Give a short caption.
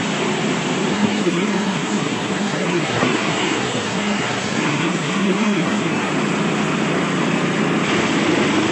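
Small engine driving a forage chopper, running steadily under load as green plant stalks are fed in and shredded; a constant engine drone mixed with the noisy rush of the cutting blades.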